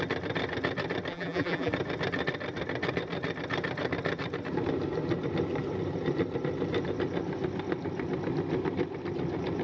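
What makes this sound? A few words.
meat grinder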